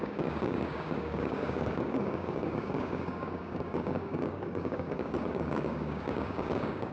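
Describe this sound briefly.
Dense aerial fireworks barrage.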